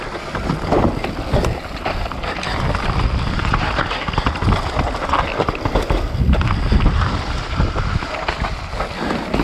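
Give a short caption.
Enduro mountain bike riding down a rough dirt singletrack: tyres running over roots, rocks and dirt, with a constant rattle of clicks and knocks from the bike and wind buffeting the microphone.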